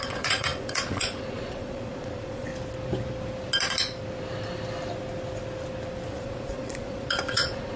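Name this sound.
teaspoon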